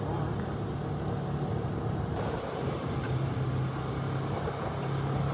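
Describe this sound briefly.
Polaris side-by-side UTV's gasoline engine running while driving, its pitch shifting with the throttle.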